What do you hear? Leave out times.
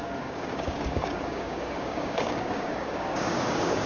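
Wind rushing over the microphone while riding an e-bike, with the steady rumble of the tyres.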